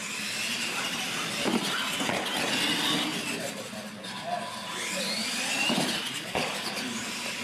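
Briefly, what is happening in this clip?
Radio-controlled monster trucks racing on a smooth concrete floor: motors whining up and down in pitch, tyres squealing, and a few sharp knocks as they land and bump. Voices of onlookers in the background.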